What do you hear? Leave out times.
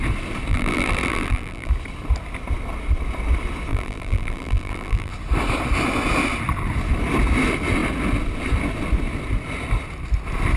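Snowboard sliding and carving on firm, groomed snow: a scraping hiss that swells and fades with each turn, with wind rumbling on the chest-mounted camera's microphone.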